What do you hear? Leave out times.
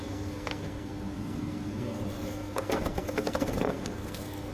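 Steady hum of a room's fan or air-conditioning.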